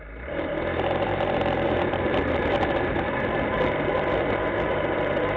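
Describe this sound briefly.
Linhai ATV engine running steadily as the quad rides along.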